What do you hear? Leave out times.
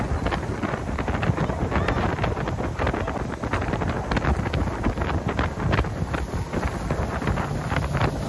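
Heavy wind buffeting the microphone in an open aluminium fishing boat under way.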